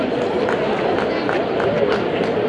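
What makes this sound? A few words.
baseball bat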